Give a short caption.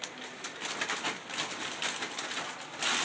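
Crinkling and crunching of Doritos tortilla chips and their plastic as they are handled and layered into foam trays: a run of small crackles.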